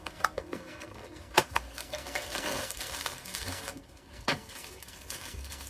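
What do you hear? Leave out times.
Handling noise at a craft desk: a few sharp clicks and knocks.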